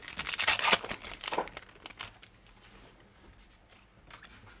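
Foil wrapper of a 2020 Donruss Optic football card pack crinkling and tearing as it is ripped open, dense for about the first second and a half, then a few light taps and rustles as the cards are handled.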